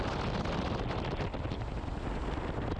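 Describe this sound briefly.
Wind buffeting the microphone, a heavy low rumble over a steady hiss.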